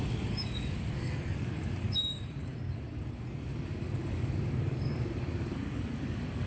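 Steady low rumble of street traffic, with a few faint, brief high squeaks about two seconds in.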